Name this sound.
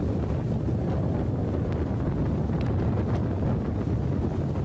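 wind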